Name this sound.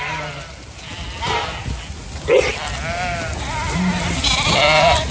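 sheep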